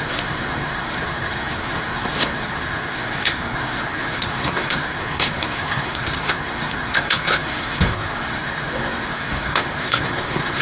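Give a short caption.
Scattered light clicks and ticks of a hand weeding tool picking small cut cardstock pieces off a sticky Cricut cutting mat.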